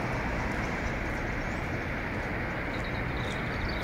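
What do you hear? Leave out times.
Steady outdoor city ambience: the even hum of distant traffic.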